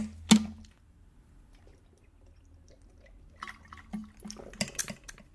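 A water bottle is handled and drunk from: two sharp knocks at the start, small clicks and knocks of the bottle a few seconds later, then a breathy exhale near the end.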